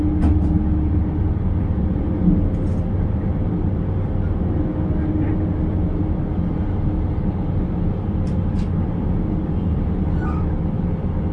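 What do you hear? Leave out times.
Diesel regional railcar running along the line, heard from the driver's cab: a steady rumble of wheels on the rails under a steady engine hum.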